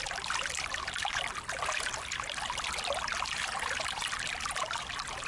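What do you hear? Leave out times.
Bamboo water fountain: a steady stream of water trickling and splashing without a break.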